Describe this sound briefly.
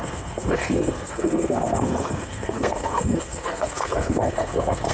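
A steady, high-pitched chorus of insects runs over the uneven rumble of a Onewheel rolling along a bumpy dirt trail.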